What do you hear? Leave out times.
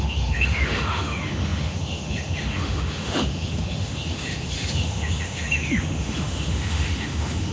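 A wok of noodle and shrimp broth bubbling with a steady hiss.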